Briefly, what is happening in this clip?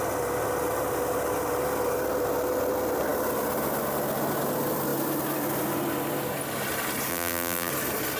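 Caterpillar D6T crawler dozer's diesel engine running steadily under work.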